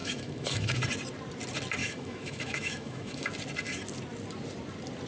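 Knife slicing through a grilled ribeye steak on a wooden cutting board: soft scraping cuts with a few sharp ticks, the loudest about two seconds in.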